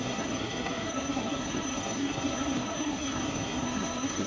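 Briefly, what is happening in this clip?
A helicopter's turbine engine running steadily, heard from aboard: an even rushing noise with several constant whining tones.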